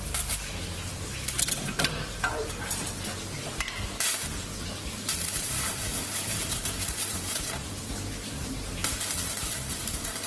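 Electric arc (stick) welding of an anode onto a steel narrowboat hull: the arc crackles and sizzles, in several runs broken by short pauses. The two longest runs come about halfway through and near the end.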